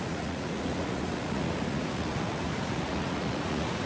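Steady rushing of ocean surf washing over the rocks of the cove, an even noise with no calls or voices in it.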